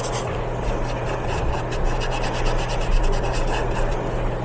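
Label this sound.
paintbrush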